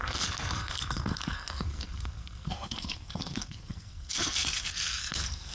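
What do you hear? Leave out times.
Small clicks and crunches of cooked freshwater snail shells being handled and the meat picked out with thin sticks, mixed with chewing.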